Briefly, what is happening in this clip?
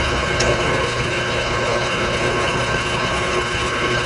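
Steady electrical mains hum.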